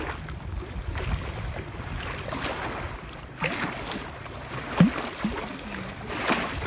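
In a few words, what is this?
lake waves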